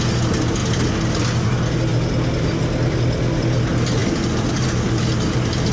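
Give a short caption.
New Holland T4.75 tractor's four-cylinder diesel engine running steadily under load, heard inside the cab.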